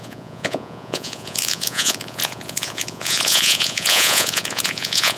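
A foil trading-card pack wrapper crinkling and tearing as it is opened by hand. A few light clicks come about half a second in, then the crackling builds and is loudest around the middle.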